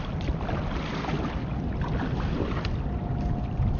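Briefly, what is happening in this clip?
Wind rumbling on the microphone over water sloshing around the legs of someone wading in a shallow river.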